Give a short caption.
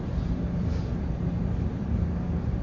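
Steady low background hum of a restaurant room, with a few faint soft clicks.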